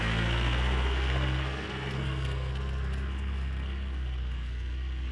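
Off-road 4x4 vehicle engine running steadily, with a slight drop in level about one and a half seconds in.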